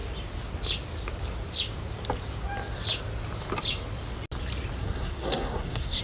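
A bird chirping over and over, about once a second, each call a short high note falling in pitch, with a few light clicks in between.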